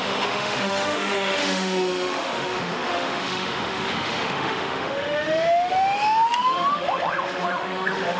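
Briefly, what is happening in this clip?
Engines of several banger-racing vans running and revving at changing pitches as they race past.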